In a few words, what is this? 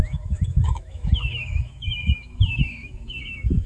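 bird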